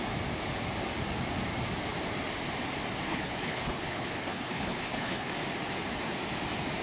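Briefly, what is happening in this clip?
Mountain river rushing over boulders in white-water rapids: a steady, unbroken rush of water.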